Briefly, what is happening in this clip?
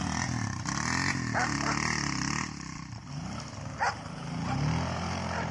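Honda XR200R dirt bike's single-cylinder four-stroke engine revving up and down again and again as the rear tire spins in snow, with a hiss of spraying snow.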